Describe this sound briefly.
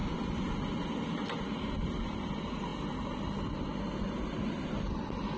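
JCB backhoe loader's diesel engine running steadily as it digs and loads, with a tractor's diesel engine running alongside. A few sharp knocks break through now and then.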